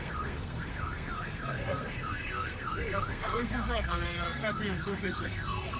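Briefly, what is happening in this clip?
Vehicle siren yelping.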